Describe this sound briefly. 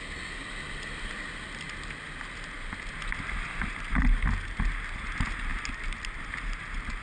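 Skis sliding and scraping over packed snow, a steady hiss.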